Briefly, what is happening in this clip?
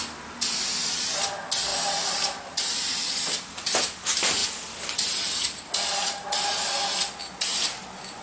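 Aerosol can of VHT brake caliper clear coat spraying in a series of short hissing bursts with brief pauses between them, as a coat is laid onto a painted brake caliper.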